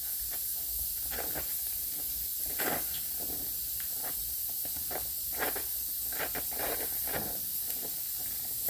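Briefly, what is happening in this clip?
Gas welding torch flame hissing steadily while steel sheet is welded with a hand-fed filler rod, with short sharp pops now and then.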